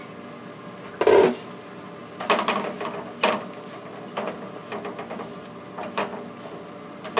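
A glass pot lid set down with a knock about half a second in, then a utensil scraping and clinking in a steel skillet as carrots, onions and peppers are stirred, in irregular strokes.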